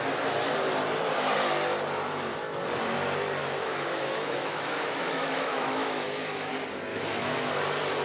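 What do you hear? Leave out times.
Dirt late model race car's V8 engine lapping a dirt oval, its pitch rising and falling through the corners.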